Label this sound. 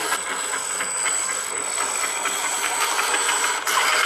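RC car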